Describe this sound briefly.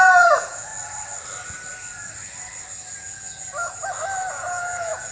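Roosters crowing, several long crows.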